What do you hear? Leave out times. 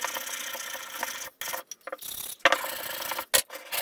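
Hand sanding and filing of bandsaw-cut wood. Quick back-and-forth rubbing strokes of abrasive over the curved wooden edges come first. After a brief pause, a flat metal hand file rasps over the wood in runs of strokes.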